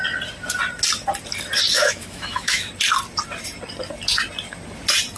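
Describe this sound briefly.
Close-up eating sounds: noodles slurped in loud, short bursts at irregular intervals, with wet chewing and mouth noises between them.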